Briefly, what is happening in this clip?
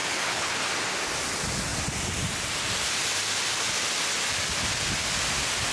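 Steady rushing noise of a waterfall, two thin streams pouring down a rock face, with irregular low rumbles of wind on the microphone in the later part.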